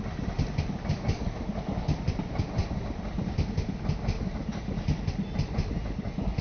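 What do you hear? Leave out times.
Express train hauled by an ALCo WDG-3A diesel locomotive running past: the locomotive's engine chugging over the dense, steady clatter of wheels on rail joints.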